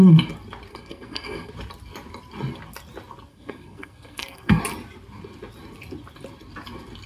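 Close-up mouth sounds of a person chewing soft steamed fish: small wet clicks and smacks of chewing, with a short falling hum just after the start and one sharp tap about four and a half seconds in.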